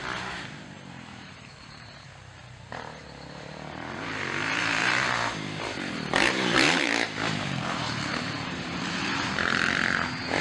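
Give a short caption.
Motocross dirt bike engines revving as riders race around the track, the pitch rising and falling with throttle and gear changes.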